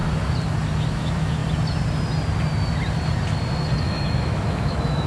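A brushless electric motor on a small RC plane gives a faint high whine that slides slowly down in pitch as the plane comes in to land, over a steady low rumble.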